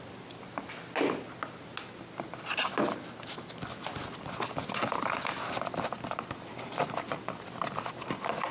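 Hand screwdriver turning a screw into the recoil start rope guide on a generator's plastic panel, with irregular small clicks, taps and scrapes of metal on plastic as the screw is driven and the parts are handled.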